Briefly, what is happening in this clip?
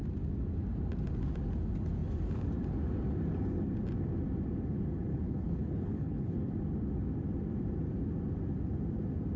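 Airbus A319's CFM56-5B turbofan in reverse thrust under full braking on the landing roll, heard from inside the cabin right beside the engine.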